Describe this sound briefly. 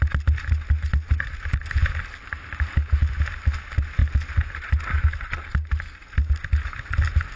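Downhill mountain bike on a rough dirt trail, heard from a helmet-mounted camera: steady wind buffeting on the microphone with dense, irregular rattles and knocks as the bike runs over bumps and roots.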